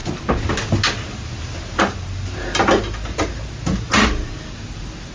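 A handful of light, irregular clicks and knocks, roughly one a second, the loudest about four seconds in: small handling noises in a quiet room.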